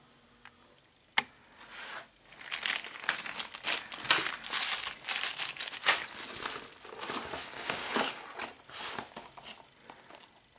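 Thin clear plastic bag crinkling in irregular rustles as it is handled, opening with a sharp click about a second in and dying away near the end.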